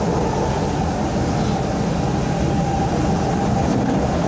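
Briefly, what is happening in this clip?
Kawasaki Heavy Industries C151 metro train running at speed, heard from inside the passenger car.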